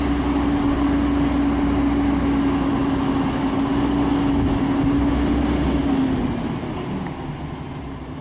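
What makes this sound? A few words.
truck engine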